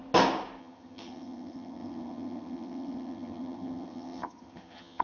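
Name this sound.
welder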